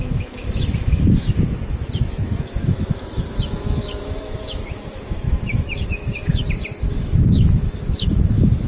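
Birds chirping: many short, quickly falling calls in a steady scatter, over a low, uneven rumble.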